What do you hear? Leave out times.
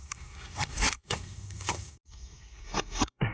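Homemade slingshot air rifle firing.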